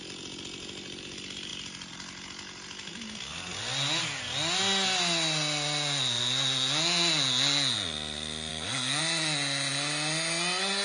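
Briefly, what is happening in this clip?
Two-stroke chainsaw running at low speed.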